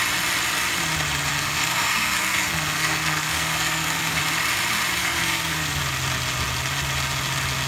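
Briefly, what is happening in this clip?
Countertop blender motor running as it purées a thick sauce.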